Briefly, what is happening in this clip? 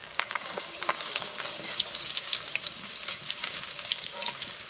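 Food frying in hot oil in a pan, a loud steady sizzle.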